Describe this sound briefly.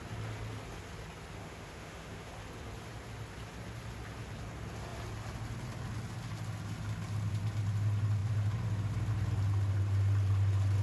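Fish-tank aeration and water pumps humming steadily over a hiss of bubbling water.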